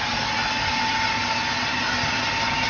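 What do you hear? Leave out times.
Electric grater machine running steadily, its motor whine dipping in pitch as squash is pressed down against the grating blade.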